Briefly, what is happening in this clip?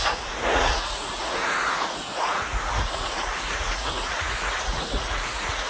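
High-pressure washer spraying a small truck: a steady hiss of the water jet striking the metal body and chassis, with a low rumble underneath. The hiss swells and changes as the jet moves across different surfaces.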